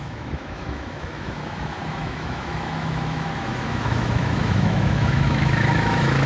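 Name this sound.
vehicle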